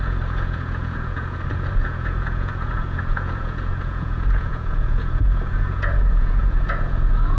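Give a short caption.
Motorcycle engine idling and pulling away at low speed, a steady low drone throughout.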